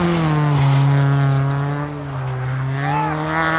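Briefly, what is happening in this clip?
Rally car engine revving hard as the car slides through a snowy corner.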